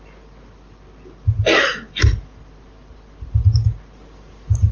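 A breath out into the lectern microphone about one and a half seconds in, followed by a sharp knock and then a few short runs of laptop key presses picked up as soft thumps and ticks.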